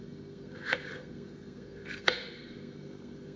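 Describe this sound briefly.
Small kitchen knife slicing through strawberries and tapping down on a wooden cutting board.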